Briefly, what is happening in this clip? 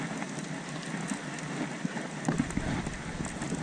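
Small waves lapping and pattering against a fishing boat's hull, with a few sharp knocks on the boat.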